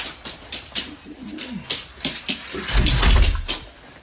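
A dog making low, wavering whining and grumbling sounds, with scattered sharp clicks, then a loud low thump about three seconds in.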